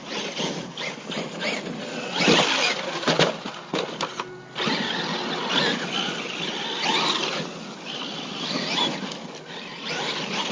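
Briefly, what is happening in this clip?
Traxxas Maxx RC monster truck running over dirt and leaves.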